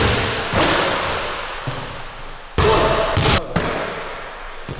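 A basketball bouncing on a hardwood gym floor in several unevenly spaced thumps, each echoing briefly around the hall.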